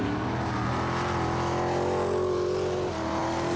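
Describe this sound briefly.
Speedway saloon race cars lapping a dirt oval, their engines running loud and revving up and down as they go through the turns and pass by, with two short dips in level.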